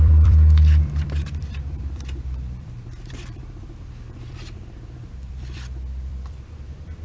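Pages of a glossy paper catalogue being turned by hand: about five short paper swishes, roughly one a second. A low rumble is loudest in the first second.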